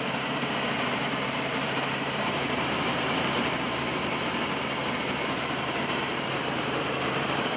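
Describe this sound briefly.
Helicopter in flight, heard from inside the cabin: a steady, even drone of engine and rotor with a constant low hum underneath.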